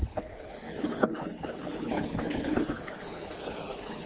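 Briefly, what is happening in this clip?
Riding noise of a Giant Reign E+ electric mountain bike on a trail: a constant rush of tyre and wind noise that rises and falls. Sharp knocks and rattles from the bike come through as it goes over bumps.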